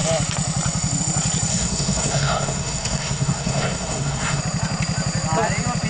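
Motorcycle engine idling close by, a steady low, rapid putter.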